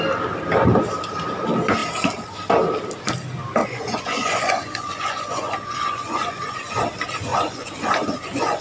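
A utensil stirring thick gram-flour and ghee batter in a kadai: soft scraping and rubbing, with a few light clicks of the utensil against the pan.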